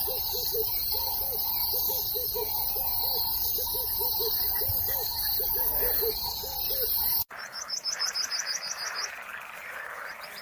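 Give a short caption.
Steady chorus of crickets and other insects.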